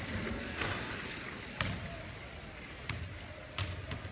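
Irregular sharp knocks, roughly one a second, echoing around a large indoor velodrome hall over a low rumble.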